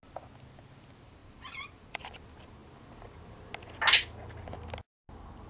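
African grey parrot vocalizing: a short warbling whistle about one and a half seconds in and a few sharp clicks, then a loud, harsh call about three and a half seconds in.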